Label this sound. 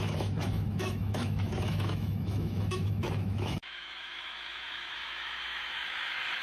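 machine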